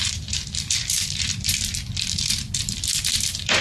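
Jewelry being handled: irregular crinkling and light clicking, with one sharper click shortly before the end.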